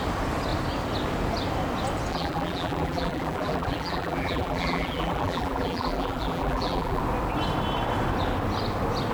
Berlin: Vermessungspunkt Friedel- / Pflügerstraße - Klangvermessung Kreuzkölln ::: 10.06.2011 ::: 19:05
Berlin, Germany, 10 June 2011, ~19:00